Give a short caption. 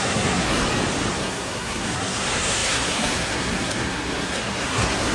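Steady rush of ocean surf breaking on a sand beach, mixed with wind buffeting the microphone.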